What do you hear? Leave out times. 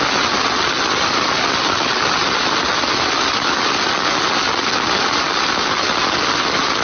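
Heavy rain falling steadily, a dense, even patter of raindrops.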